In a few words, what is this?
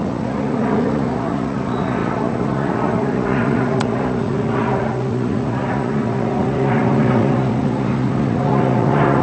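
engine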